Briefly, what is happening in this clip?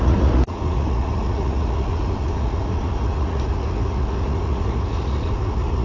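Class 43 HST power car's diesel engine running steadily with a deep hum.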